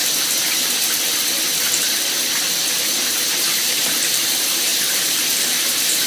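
Water running steadily into a bathtub, an even splashing hiss.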